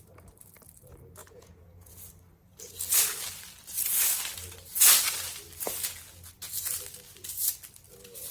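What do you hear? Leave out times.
Irregular rustling and brushing noises, some louder strokes among them.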